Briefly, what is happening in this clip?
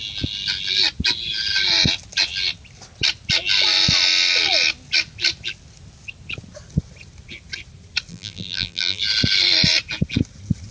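Domestic guinea fowl calling in harsh, noisy spells.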